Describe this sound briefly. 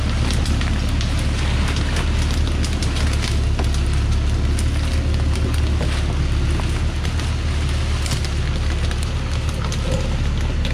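A Thaco Foland truck's diesel engine running with a steady low rumble as the truck reverses slowly, while cut acacia branches and leaves crackle and snap under its tyres throughout.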